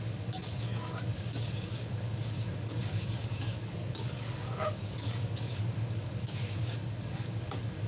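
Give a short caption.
Minced meat sizzling in a stainless steel pan as a slotted metal spatula stirs it, scraping and clinking against the pan many times. A steady low hum runs underneath.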